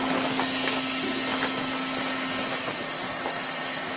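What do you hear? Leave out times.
Electric heat gun blowing over fresh epoxy to pop its bubbles: a steady rushing hiss with a low, even hum.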